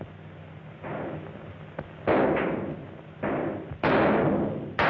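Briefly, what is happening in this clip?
Gunfire in a shootout: about half a dozen loud shots at irregular spacing, each trailing off briefly, over a steady low hum from an old film soundtrack.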